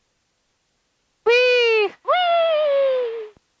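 A girl's two excited high-pitched whoops, a short one then a longer one that slides down in pitch, her reaction to the airplane being put into a slip.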